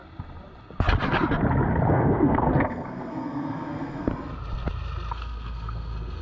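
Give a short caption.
Scuba diver's exhaled breath bubbling out of a regulator underwater.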